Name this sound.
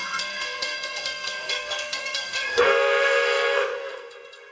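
steam locomotive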